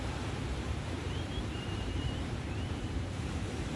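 Surf breaking and washing on a rocky shore, with wind buffeting the microphone: a steady low rumble under an even hiss. A few faint, high wavering whistles come and go.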